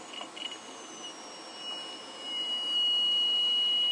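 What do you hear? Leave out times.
Piezo buzzer on a homemade lemon-juice battery giving short, broken beeps as the lead is touched to the cell's screw.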